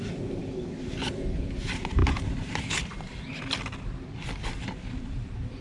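Cardboard box and paper being handled: scattered short rustles and taps, with one heavier knock about halfway through.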